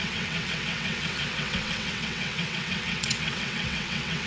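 Steady low room hum with a faint mouse click about three seconds in and another near the end.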